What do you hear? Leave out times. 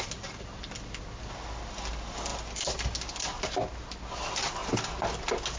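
Crinkling and rustling of a clear plastic bag holding a flat sheet of model-kit parts as it is handled and laid into a cardboard box, with scattered light clicks and taps.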